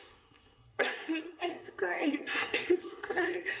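Young women laughing and exclaiming in short, broken fits of voice, starting about a second in after a quiet moment.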